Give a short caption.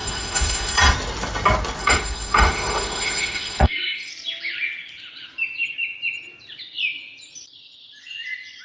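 Bread sizzling in a frying pan, with a few sharp taps and scrapes of a slotted spatula against the pan.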